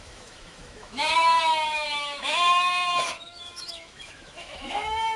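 Goats bleating: three drawn-out, wavering bleats, two back to back about half a second in and a third near the end.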